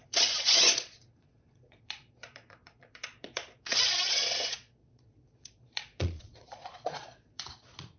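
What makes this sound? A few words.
power drill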